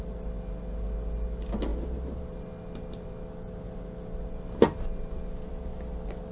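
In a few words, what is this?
clicks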